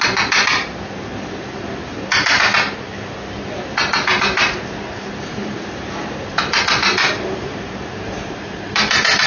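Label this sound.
parakeet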